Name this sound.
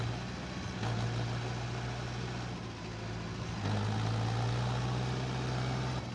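tractor engine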